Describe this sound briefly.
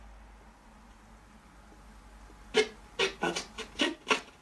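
Footsteps scuffing and crunching over debris on the floor.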